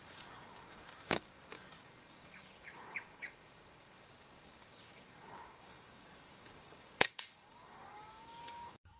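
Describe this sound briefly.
Forest ambience: a steady high-pitched insect drone.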